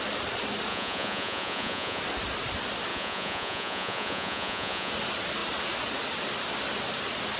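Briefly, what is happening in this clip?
Steady rain falling, an even hiss of raindrops.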